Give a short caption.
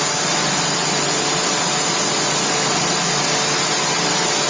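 Steady hissing roar from an open blast furnace taphole as molten iron and sparks spray out, over a steady mechanical hum from the cast house machinery.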